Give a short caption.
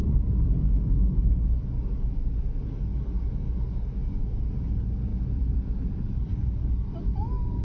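Car cabin noise while driving on a highway.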